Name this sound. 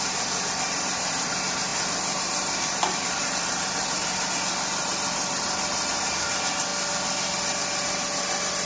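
machine hum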